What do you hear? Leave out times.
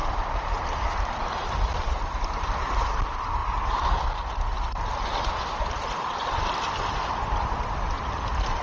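Strong wind buffeting the microphone in a low, gusting rumble, over a steady wash of water.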